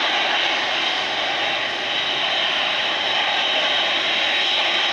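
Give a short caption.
The four GEnx turbofans of a Boeing 747-8 freighter running as it rolls past on the ground: a steady loud rush with almost no metallic whine.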